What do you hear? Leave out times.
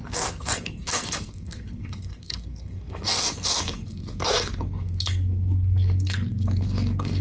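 Close-up mouth sounds of eating fish stewed in vinegar with rice by hand: biting and chewing, with a few sharp crunchy bites.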